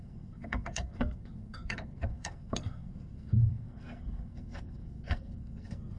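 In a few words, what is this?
impact driver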